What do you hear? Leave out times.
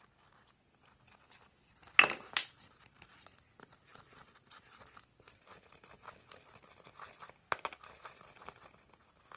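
Pressed eyeshadow being scraped and crumbled out of its pans with a silicone spatula.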